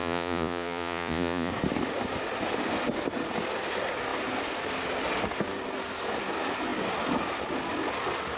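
Loaded plastic sled being towed over snow and ice, a steady scraping hiss with irregular knocks and rattles as it bumps along.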